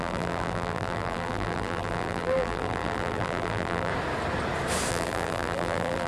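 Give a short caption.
Parked Scania L113CRL diesel buses idling steadily.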